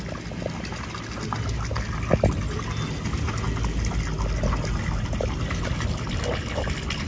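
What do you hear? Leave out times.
Water pouring steadily from an outlet in the side of a damaged 53-foot Carver motor yacht's hull and splashing into the water below. This is the discharge of water pumped out of the hull after the boat hit bottom.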